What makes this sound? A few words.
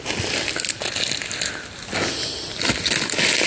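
footsteps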